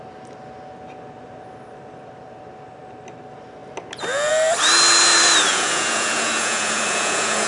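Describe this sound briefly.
Ridgid cordless drill/driver driving screws into a wooden board.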